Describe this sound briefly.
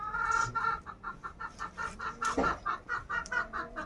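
Fowl clucking.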